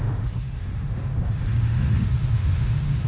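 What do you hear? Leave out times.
Wind buffeting an action camera's microphone in paraglider flight, a loud, steady low rumble.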